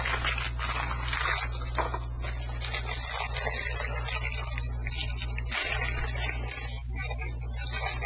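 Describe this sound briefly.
Trading-card pack packaging being torn open and handled: irregular crinkles, tears and sharp clicks of paper and cardboard.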